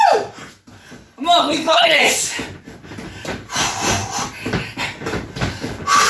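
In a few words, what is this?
punching dummy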